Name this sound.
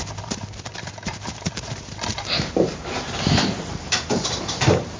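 handling noise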